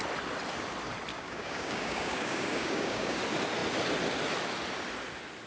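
Surf breaking and washing up a sandy beach, swelling about one and a half seconds in and ebbing toward the end.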